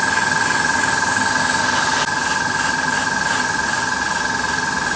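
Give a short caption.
Airbrush spraying paint with a steady hiss over the whine of its small air compressor running.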